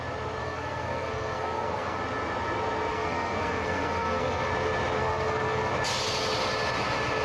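SRT diesel-electric locomotive passing at close range: a steady engine rumble with a whining tone that grows louder as it goes by. About six seconds in, a loud hiss comes in suddenly on top.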